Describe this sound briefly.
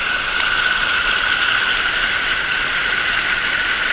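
Creek water rushing steadily over rocks and a small cascade close by.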